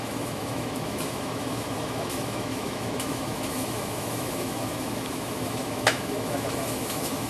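Food sizzling on a hibachi teppanyaki griddle over a steady ventilation hum, with light taps of the chef's metal spatula and one sharp clink a little after five and a half seconds in.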